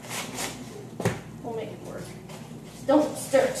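People talking over light kitchen handling noise, with one sharp knock about a second in.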